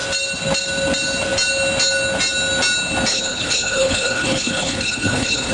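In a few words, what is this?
steam train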